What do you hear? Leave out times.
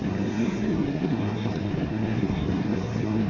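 16K20F3 CNC lathe running with a steady low mechanical hum. A few faint short high pips come now and then.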